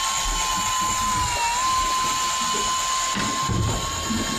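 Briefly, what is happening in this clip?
Electric deep-drop fishing reel winding under load, its motor whining steadily at one high pitch.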